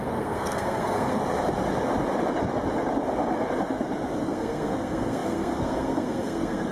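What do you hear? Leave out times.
SEPTA Silverliner electric commuter train passing close by at speed.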